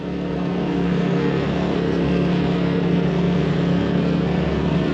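Side-by-side UTV engine running at a steady pitch while driving along a rocky dirt trail, heard from on board, with a broad rushing noise over it.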